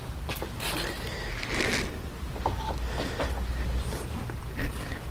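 A few faint, scattered clicks and rustles of hands handling objects at a screen-printing press, including a piece of card being picked up to scrape off ink.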